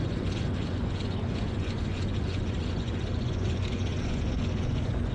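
Steady low engine-like drone, with a fine rapid ticking on top as a fishing reel is cranked to bring in a hooked fish.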